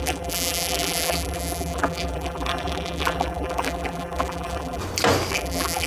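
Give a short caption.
Close-miked chewing of cheese-sauced fries, mouth sounds with many scattered sharp clicks and taps, some from a plastic fork working the fries.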